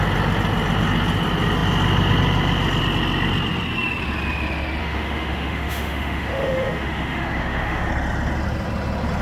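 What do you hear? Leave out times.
2000 Peterbilt 379 day cab truck tractor's diesel engine idling steadily.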